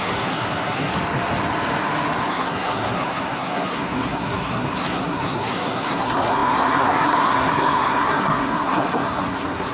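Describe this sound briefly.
Steady rolling road noise of riding along a paved city street.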